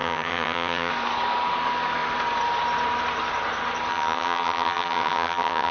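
Toro 60V Max Super Recycler battery-electric lawn mower running: its motor and spinning blade make a steady whir with a constant high whine.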